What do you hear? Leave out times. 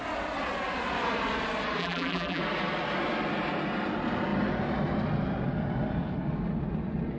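Jet airliner taking off.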